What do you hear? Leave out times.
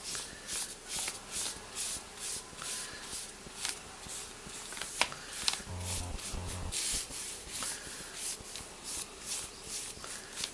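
Paintbrush scrubbing watercolor onto thick journal paper.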